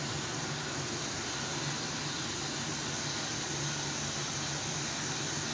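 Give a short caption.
Strands of gram-flour sev dough frying in hot oil.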